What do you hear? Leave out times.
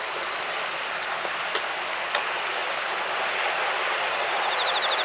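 Outdoor nature ambience.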